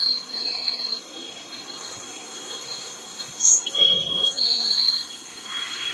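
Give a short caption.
Wild animal calls, mostly birds, one after another: thin steady high whistles, quick runs of repeated notes, short glides and a few sharp clicks.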